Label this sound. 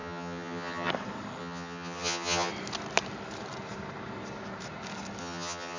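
clicks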